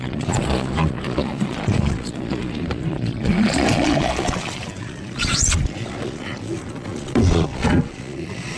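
A hooked bass thrashing and splashing at the water's surface about three and a half seconds in, with a few sharp knocks on the kayak's plastic hull.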